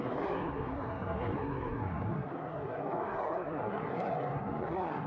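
F-15E Strike Eagle's twin Pratt & Whitney F100 turbofan engines running in full afterburner, a loud, steady jet roar that swells briefly a few times.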